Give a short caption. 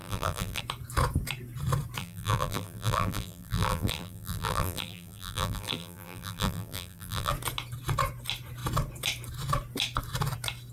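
Curved half-round gouge paring wood by hand out of a wooden pistol stock's trigger-guard inlet.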